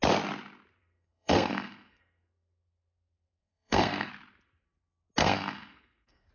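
AR-15-type pistol firing 5.56 mm rounds: four single semi-automatic shots at uneven intervals, each trailing off in a short echo.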